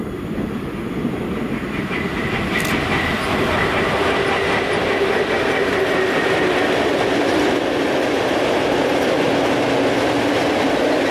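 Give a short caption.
Freight train of white powder tank wagons behind an electric locomotive rolling past, with a steady rumble and clatter of wheels on rail.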